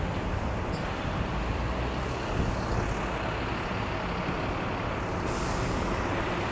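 City street traffic: a steady rumble of engines and tyres, with a short hiss about five and a half seconds in.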